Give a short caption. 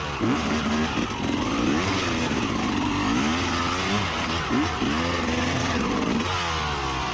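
Off-road dirt bike engine ridden hard on a rough trail, the revs rising and falling constantly as the throttle is worked.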